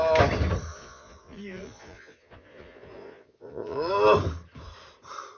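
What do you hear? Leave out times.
A man's wordless vocal sounds.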